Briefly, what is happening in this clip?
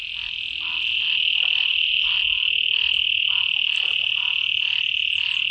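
Frogs calling in chorus from flooded ground.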